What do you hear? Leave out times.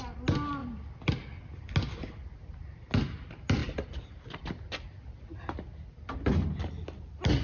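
Basketball bouncing on an asphalt driveway.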